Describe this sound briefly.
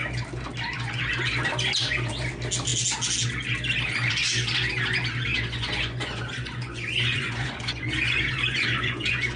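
Budgerigars chattering and warbling nonstop, with frequent sharp squawks and clicks cutting through: budgie breeding chatter of the kind used to bring males into mating condition. A steady low hum runs underneath.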